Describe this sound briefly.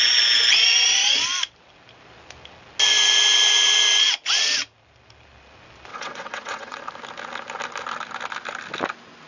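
Cordless drill running in two runs against a wall.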